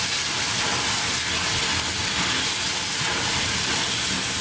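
Sliced pork, garlic scapes and wood ear mushrooms sizzling in oil in a hot iron wok as a spatula stirs them: a steady, even hiss.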